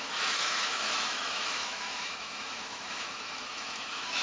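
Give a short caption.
Steam generator iron hissing steadily as it pushes out steam during pressing.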